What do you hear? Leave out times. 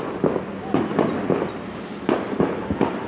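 Fireworks display going off.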